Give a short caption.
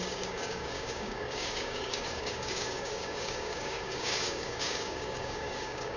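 Rustling and crinkling of a disposable face mask and its wrapper being handled and unfolded, in short bursts over a steady room hiss.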